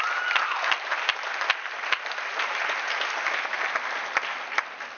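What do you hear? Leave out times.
Applause from an audience and from contestants clapping on stage.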